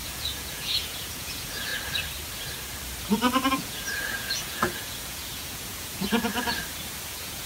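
Doe goat in labour bleating twice, each call short and wavering, about three seconds apart, over faint high chirping.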